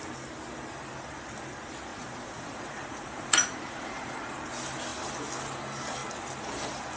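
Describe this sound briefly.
A wooden spatula knocks and scrapes against a metal kadhai while flour is stirred in ghee.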